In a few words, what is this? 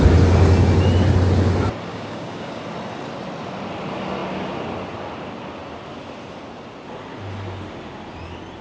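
traffic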